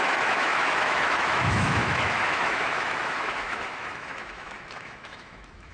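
Studio audience applauding, the clapping dying away over the last few seconds to near silence, with a brief low thud about one and a half seconds in.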